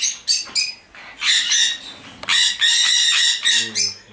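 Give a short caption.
African grey parrot giving loud, harsh squawks in several bouts, with quieter gaps between them.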